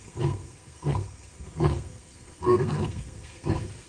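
Male lion roaring: a series of about five short roars, the gaps between them widening from about half a second to about a second.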